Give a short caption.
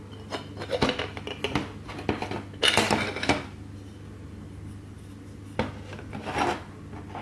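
Small titanium and aluminium alcohol-stove cylinders clinking and scraping against each other and a metal tabletop as they are pulled apart and set down. Several clinks come in a busy run.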